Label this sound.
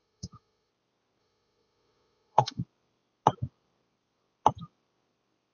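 computer mouse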